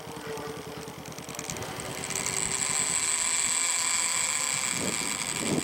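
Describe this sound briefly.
Radio-control model airplane flying overhead.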